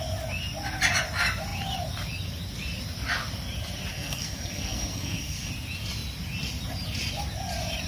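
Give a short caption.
Birds chirping and calling outdoors, a mix of short high chirps and shorter lower calls, over a steady low background noise.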